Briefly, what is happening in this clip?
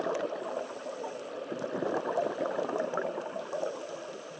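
A scuba diver's exhaled bubbles gurgling out of the regulator, heard through a camera's underwater housing.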